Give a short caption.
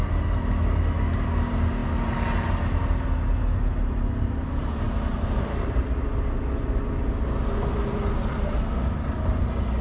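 Semi truck's diesel engine running as the truck is manoeuvred into a parking spot, its pitch shifting now and then.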